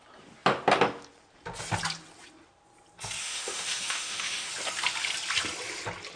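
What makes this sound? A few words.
water tap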